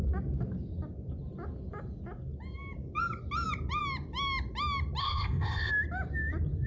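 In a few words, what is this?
puppy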